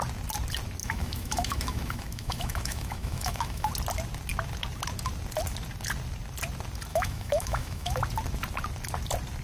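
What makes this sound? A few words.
raindrops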